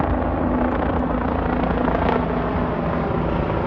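A formation of helicopters flying low overhead: a loud, steady rotor chop over a low engine drone.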